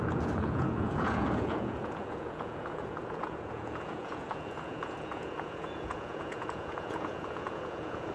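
Racehorses walking on a sand track, hooves clip-clopping in an uneven scatter of soft thuds as several horses pass. A short loud burst of noise comes about a second in.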